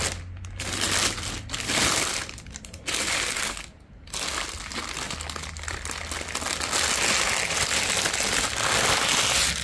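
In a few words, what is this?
plastic bag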